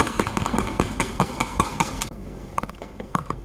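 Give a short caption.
A hand whisk beating a mixture in a bowl, clicking against the side in quick, even strokes. A few scattered clicks come first.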